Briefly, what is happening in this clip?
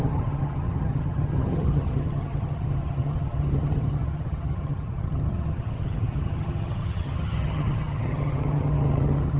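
Motorcycle riding in traffic, heard from a camera mounted on the bike: steady low wind rumble on the microphone mixed with engine and road noise.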